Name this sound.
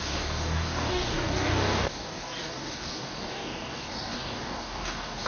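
car horn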